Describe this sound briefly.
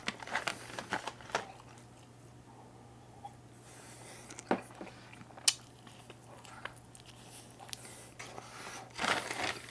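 Eating sounds: faint chewing and the crinkling of snack-cake packaging, coming as scattered crackles with a few sharp clicks.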